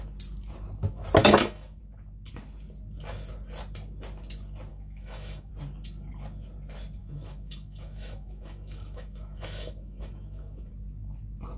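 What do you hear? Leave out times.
Close-up eating sounds: wet chewing and lip smacking of a mouthful of spicy papaya salad with rice noodles, with soft clicks and squelches as fingers pick food from the plate.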